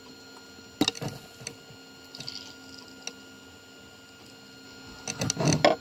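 Handling sounds of a silicone funnel with a steel mesh strainer on a resin bottle: a sharp click a little over half a second in, a few small clicks, and a louder stretch of knocking and rubbing near the end, over a steady faint electrical hum.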